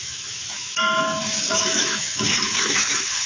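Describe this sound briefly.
Sliced onions and spices sizzling in hot oil in an aluminium pot, with a few spoon scrapes.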